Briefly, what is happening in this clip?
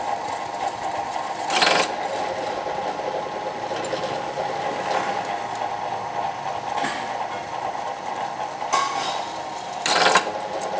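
Bench drill press running steadily, its bit fed down into a metal workpiece held in a vise. A few sharp knocks come now and then over the steady hum.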